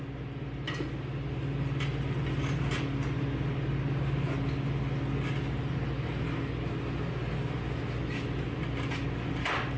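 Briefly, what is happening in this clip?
Hand work fitting the liner under a raised pickup hood.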